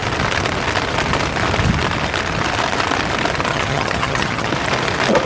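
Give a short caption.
Steady, even rushing noise of stormy surf and rain, with a low rumble underneath and no distinct events.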